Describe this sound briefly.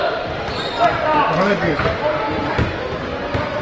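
Basketball bouncing on a hardwood gym floor and sneakers squeaking on the court, over shouts and chatter from players and spectators echoing in the gym.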